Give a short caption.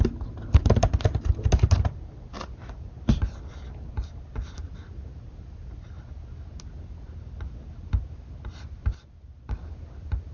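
Computer keyboard typing.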